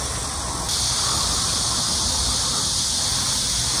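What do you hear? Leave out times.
Cicadas calling steadily in a high-pitched chorus.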